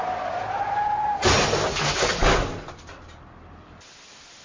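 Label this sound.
car crash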